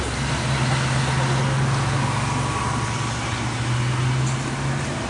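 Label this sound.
traffic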